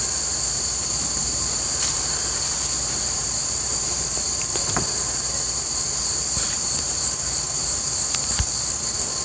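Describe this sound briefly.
A chorus of insects trilling steadily: a high, thin drone with fine rapid pulses.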